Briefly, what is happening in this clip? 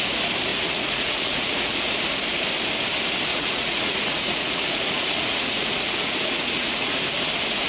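Water from a garden fountain falling and splashing in a steady, unbroken rush.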